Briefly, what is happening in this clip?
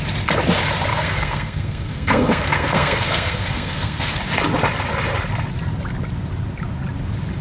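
Water splashing in a muddy river: a few sudden splashes.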